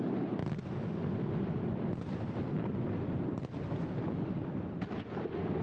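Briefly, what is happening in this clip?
Fireworks display: a dense, unbroken barrage of shell bursts and sharp bangs, the reports overlapping into a continuous rumble.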